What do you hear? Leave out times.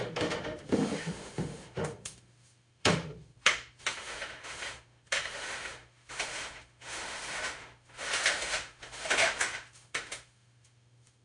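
Pieces of hard dried beef jerky clattering and scraping onto a metal baking sheet as they are tipped and slid off plastic dehydrator trays, with the trays knocking and sliding as they are handled: an irregular run of clicks, taps and scrapes.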